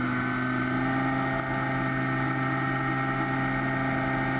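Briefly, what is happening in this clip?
Electric motor and propeller of a Skywalker FPV model plane, heard from its onboard camera.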